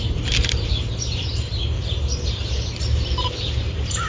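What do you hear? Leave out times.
Small birds chirping and twittering continuously in a dense chorus.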